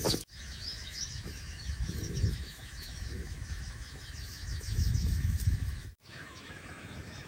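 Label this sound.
bird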